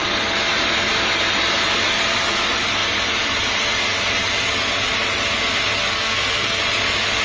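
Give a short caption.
Steady hissing machinery noise, even and unbroken, with a faint steady tone beneath it.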